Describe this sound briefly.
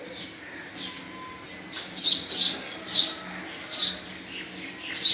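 House sparrow chirping.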